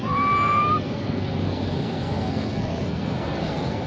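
Baby long-tailed macaque giving a single clear coo call that rises slightly in pitch and lasts under a second, a contact call to its group. Steady wind noise on the microphone runs underneath.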